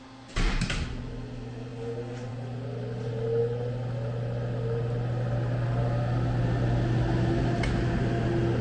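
Convection oven's fan motor starting up: a loud clunk about half a second in, then a steady hum as the fan whirs up to speed, its pitch rising over a few seconds before levelling off. Two faint clicks near the end.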